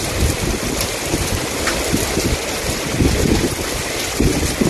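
Steady rain hissing, with scattered sharp drip ticks, while wind gusts buffet the microphone in irregular low thumps.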